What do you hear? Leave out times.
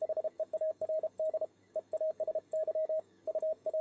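Morse code (CW) sent on a home-made 3D-printed single-lever paddle: the radio's single steady tone keyed on and off in quick dots and dashes, almost without pause.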